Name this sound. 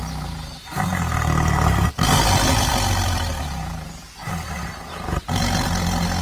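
big cat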